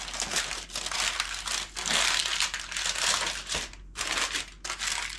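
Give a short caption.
Baking paper crinkling and rustling as it is folded and pressed down around the rim of a baking dish, in a run of crackly bursts with a couple of short pauses.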